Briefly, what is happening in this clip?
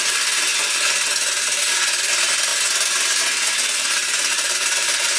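1950s Chein tin wind-up merry-go-round's clockwork spring motor running, a steady mechanical whirring and ticking of its gears as the carousel turns.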